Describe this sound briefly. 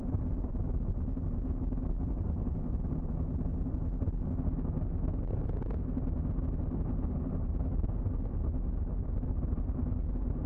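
Steady engine and road noise of a moving vehicle heard from inside the cabin.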